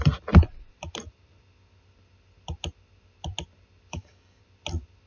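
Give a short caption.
Computer mouse clicking.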